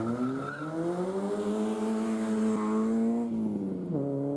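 Engine of a 1.6-litre Racing Start class hill-climb car accelerating hard towards the listener. The pitch climbs for about three and a half seconds, drops sharply at an upshift, then climbs again.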